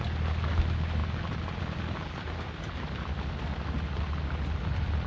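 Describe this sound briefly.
Steady heavy rain falling on a fishing boat, many drops ticking, over a steady low rumble.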